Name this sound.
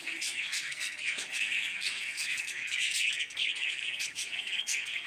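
lovebird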